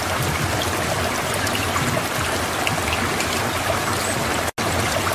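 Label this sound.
water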